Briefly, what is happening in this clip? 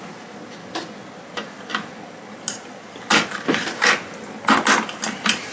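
Hands working at a bare PC motherboard: a few faint clicks.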